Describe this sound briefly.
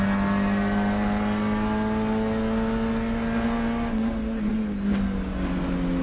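Spec Miata race car's four-cylinder engine pulling hard, heard from inside the cockpit.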